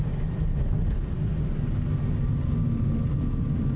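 Cessna 421C's twin geared, turbocharged Continental piston engines and propellers running, heard inside the cockpit as a steady low rumble while the aircraft rolls on the runway. Faint steady tones join the rumble about halfway through.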